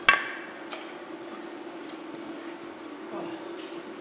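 A sharp metallic clink with a brief ring as aluminum extrusion frame parts knock together, followed by a fainter click a moment later, over a steady low hum.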